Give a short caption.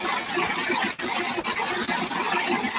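Mahindra Arjun 555 DI tractor's chained rear tyre spinning in place on a wet road under a hose jet: a steady, hissing screech of tyre, chains and spray, with the four-cylinder diesel engine running under it.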